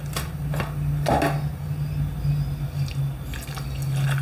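Light kitchen handling sounds while spice is added to the kebab meat: a few soft clicks and one sharper knock about a second in, over a steady low hum.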